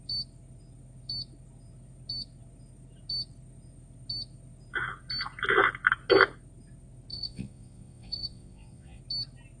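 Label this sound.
CO meter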